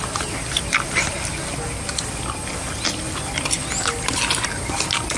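Close-up eating sounds: chewing and mouth clicks as two people eat, with metal spoons scraping and tapping on plastic plates, heard as scattered sharp clicks.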